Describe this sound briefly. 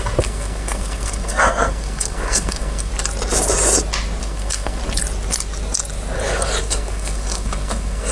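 Close-up eating of glazed pork ribs: biting and chewing the meat off the bone, with many short wet clicks throughout, over a steady low hum.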